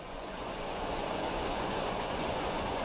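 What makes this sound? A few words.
river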